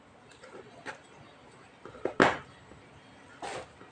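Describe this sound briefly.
A cardboard product box being opened by hand: about six short, sharp rustles and scrapes of cardboard and packaging, at irregular intervals, with a few smaller ticks between.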